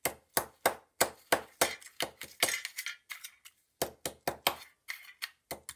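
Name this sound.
mallet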